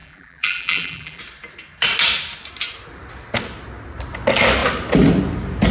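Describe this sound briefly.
Hand socket ratchet clicking in short runs, mixed with knocks of metal tools and parts, as bolts are run down on a BMW N47 engine's clutch pressure plate and cylinder head.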